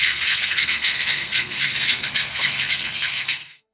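A flock of helmeted guineafowl calling loudly together in rapid repeated calls, about four a second: their group alarm chorus, raised to scare off a predator and warn the flock. It cuts off shortly before the end.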